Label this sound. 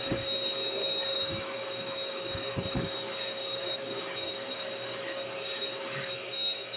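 hand dryer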